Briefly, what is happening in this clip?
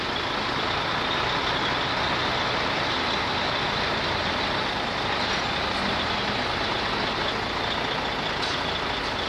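A steady running engine or machine, with a faint high whine over it.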